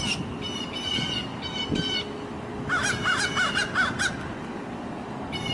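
Crows cawing in repeated short calls while mobbing a great horned owl, with a quicker run of about seven short notes in the middle.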